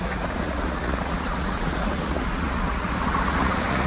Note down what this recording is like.
Beside the fruit farmland, A variety of birds call, Chicken cry, stream, Traffic sound